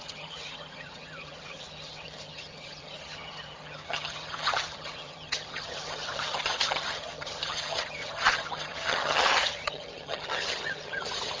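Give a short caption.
African elephant splashing and slapping wet mud in a wallow with its trunk.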